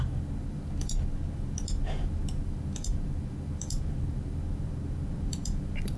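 Computer mouse buttons clicking now and then, about eight single clicks spaced irregularly, over a faint steady low hum.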